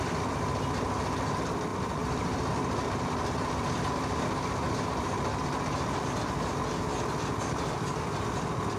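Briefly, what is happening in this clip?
Steady rattle and rumble of a trisikad (pedal-driven sidecar pedicab) in motion, heard from the passenger seat: the frame shaking and the tyres running on a concrete road, with a faint steady whine.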